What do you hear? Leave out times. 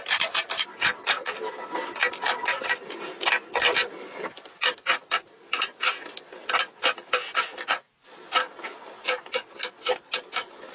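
Makeup palettes and compacts clicking and tapping against a clear acrylic organizer as they are set into its slots.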